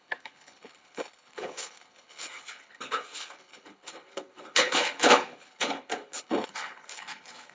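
A twin CD player being turned round on a wooden bench and its metal top casing fitted over the chassis: irregular scraping, sliding and knocking of metal, loudest about four and a half seconds in.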